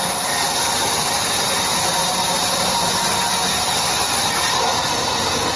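Large sawmill band saw running, its blade ripping lengthwise through a log slab: a steady, high-pitched noise that eases slightly about five seconds in.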